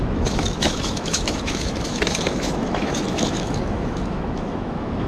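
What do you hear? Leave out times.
Steady wind rumbling on the microphone over choppy sea water around a kayak.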